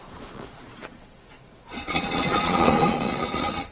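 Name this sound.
animal trap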